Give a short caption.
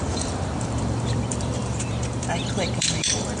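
Outdoor background with a low, steady hum that shifts in pitch a few times, and faint scattered ticks.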